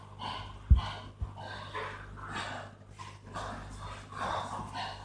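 A pug and a Labrador play-wrestling: rapid noisy breaths, a few each second, with a sharp thump about half a second in.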